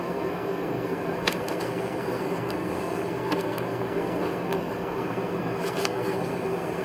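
A deck of playing cards handled and cut between the hands, giving a handful of short clicks and snaps of card on card, over a steady low hum.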